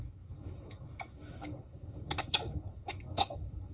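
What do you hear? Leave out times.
Several sharp, irregular plastic clicks and taps.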